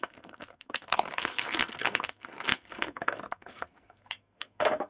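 Clear plastic packaging crinkling and crackling as it is handled: dense for the first few seconds, then thinning to a few scattered crackles.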